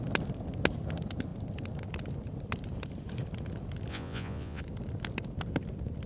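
Gas fireplace flames burning faintly: a low, steady rumble with scattered sharp ticks and pops, about a dozen, the strongest about half a second in.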